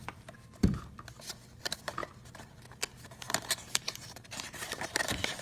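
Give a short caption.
Paperboard skincare boxes being opened and handled by hand: flaps rubbing and scraping, with scattered clicks and taps.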